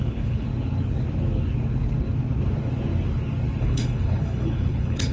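Steady low rumble of background noise, with a few faint clicks in the second half.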